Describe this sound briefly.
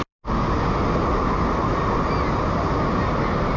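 Steady loud rush of Niagara Falls whitewater crashing over boulders and falling through mist.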